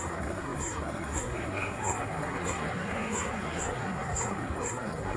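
Crickets chirping faintly outdoors: short high chirps, evenly spaced about twice a second, over a thin steady high whine.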